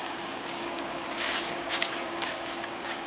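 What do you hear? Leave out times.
Rustling and handling noises.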